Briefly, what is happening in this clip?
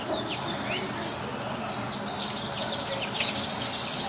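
Birds chirping and trilling intermittently over steady outdoor background noise.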